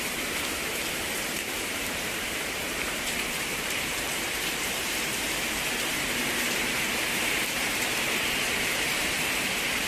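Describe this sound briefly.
Steady rain falling, an even hiss that keeps a constant level throughout, with a few faint ticks of drops.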